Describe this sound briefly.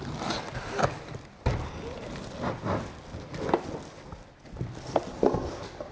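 Unpacking noise: cardboard box flaps and packing rustling and scraping, with scattered knocks as the printer's metal frame parts are lifted out and set down.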